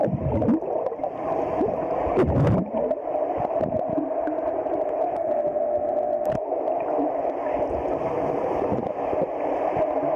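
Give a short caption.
Muffled underwater sound in a swimming pool: a steady hum with bubbling and the gurgling churn of swimmers' kicks and strokes.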